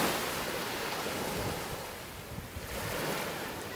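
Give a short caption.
Small waves breaking and washing up a sandy beach.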